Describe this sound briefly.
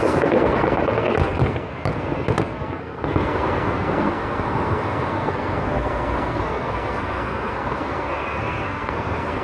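Fireworks display.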